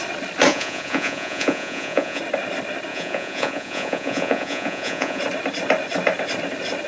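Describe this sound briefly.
Hand screwdriver driving Phillips screws back into the plastic volute housing of an Oase Aquarius Fountain pond pump.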